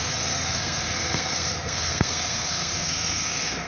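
A steady hiss over the low hum of the parked FAW tractor unit's diesel engine idling, with one sharp click about two seconds in.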